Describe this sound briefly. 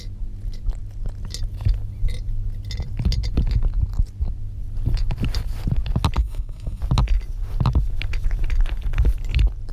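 A Munchkin cat crunching dry cat food right at the microphone: a dense, irregular run of crunches and clicks, with its face bumping and rubbing against the camera.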